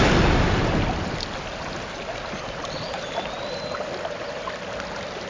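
A loud rushing noise swells at the start and fades over about two seconds into a quiet, steady hiss with a faint held tone, a few small ticks and a brief high whistle near the middle. The sound cuts off abruptly at the end.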